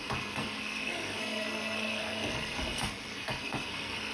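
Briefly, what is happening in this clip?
Centrifugal juicer's motor running with a steady whirring hum as vegetables are pressed down the feed chute.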